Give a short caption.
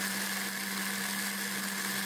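Homemade CNC router's spindle motor running with a steady hum and whine while its cutter faces a wooden board, sawdust spraying off the surface.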